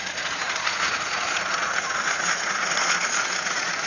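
Cessna 172's piston engine and propeller at low power on landing approach, heard at a distance with a fine buzzing texture, swelling as the aeroplane comes nearest about two and a half seconds in and easing slightly near the end.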